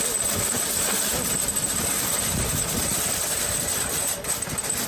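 Metal shopping cart rolling across a snowy, slushy parking lot, its wheels and frame rattling in a loud, steady rumble.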